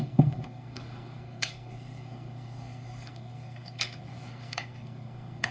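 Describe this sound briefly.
Aluminium tablet-holder arm and clamp being handled and fitted together.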